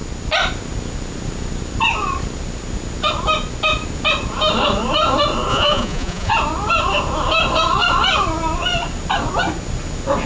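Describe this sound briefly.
Miniature pinscher "talking": bouts of wavering, whiny vocalizations with short sharp yips in between, several times over. These are attention-seeking calls aimed at waking a sleeping chihuahua.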